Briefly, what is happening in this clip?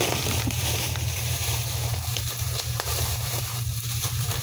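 Plastic shopping bag rustling and crinkling as items are rummaged out of it, with a few light ticks from handling.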